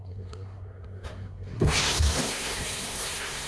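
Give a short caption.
A few faint knocks.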